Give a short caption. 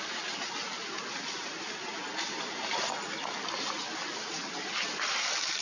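Leaves and branches rustling in several short bursts.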